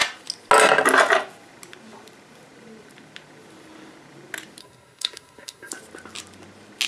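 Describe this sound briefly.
Thin plastic Easter-egg shell being cracked and snapped off a cast resin egg: sharp plastic cracks and clicks.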